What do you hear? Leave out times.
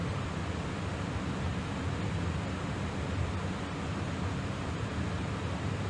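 Steady cockpit noise of a Boeing airliner taxiing: an even rush of air and engine noise with a low hum underneath, unchanging throughout.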